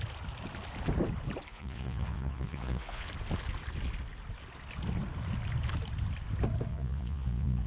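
Strong, gusty wind buffeting the microphone, over water rushing and splashing along the hull of a canoe sailing through choppy water.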